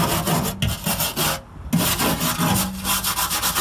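Hand wire brush scrubbing back and forth over a Chevrolet Caprice's rusty floor pan, about four or five quick strokes a second, knocking loose surface rust. The scrubbing pauses briefly about one and a half seconds in.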